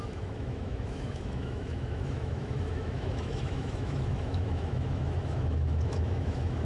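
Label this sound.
ambient rumble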